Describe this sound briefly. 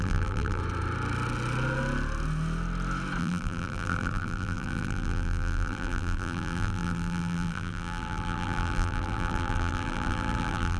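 Honda NT700V Deauville's 680 cc V-twin engine running under way. The engine note dips and climbs again several times.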